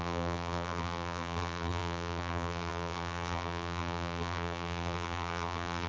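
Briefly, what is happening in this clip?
Mine-train roller coaster cars rolling and rattling along the track, a steady loud rumble with a few faint knocks.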